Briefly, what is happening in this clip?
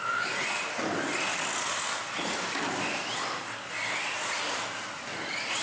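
Several radio-controlled model cars running laps on a hall floor, their motors whining up and down in pitch over and over as they accelerate and brake.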